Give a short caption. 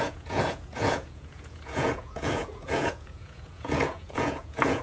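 A coconut half scraped against the serrated blade of a seated coconut grater.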